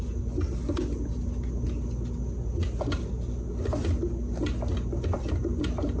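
Mercury 150 V6 outboard crankshaft being turned over by hand in the stripped block, giving faint, irregular light knocks, a little "plump, plump, plump". The knock, still there with some pistons removed, is taken for the damaged pistons left in the cylinders.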